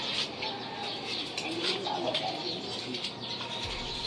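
Plastic bags crinkling and rustling as clothes are handled, with faint bird calls in the background.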